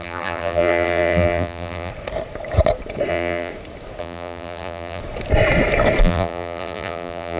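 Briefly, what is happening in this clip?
Muffled underwater sloshing and gurgling of water heard through a GoPro's waterproof housing while snorkeling.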